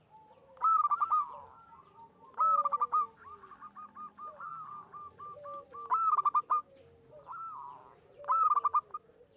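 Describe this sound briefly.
Zebra dove (perkutut) singing.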